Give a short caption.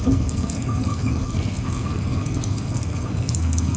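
Kitchen faucet running steadily into a stainless steel sink, the stream splashing over hands being washed.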